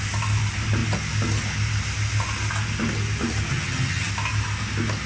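Automatic cable gland assembly machine running: a steady, throbbing low hum under a busy, irregular clatter of clicks and clacks from its mechanism and parts.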